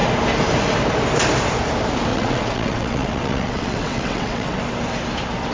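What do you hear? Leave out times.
Baldwin switcher diesel locomotive running, with a steady engine hum that fades gradually as the train moves away. A few sharp clicks sound.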